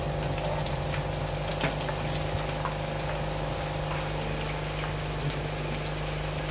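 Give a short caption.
Sliced onions going into hot oil and frying, a steady sizzle with scattered crackles and pops.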